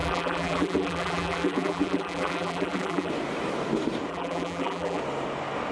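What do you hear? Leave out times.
Chichibu Railway 7500 series electric train running past.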